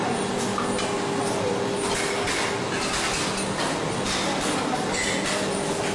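PVC rubber label making machinery running with a steady hum, under frequent irregular clinks and knocks.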